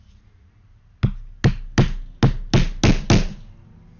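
A leather stitching chisel struck seven times in quick succession, about three blows a second starting about a second in, punching stitching holes through leather into a polyboard pad on an anvil.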